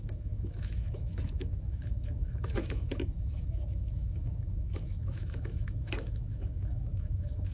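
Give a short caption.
Scattered small clicks and taps as gloved fingers press the screen's flex-cable connectors onto the iPhone X logic board, over a steady low hum.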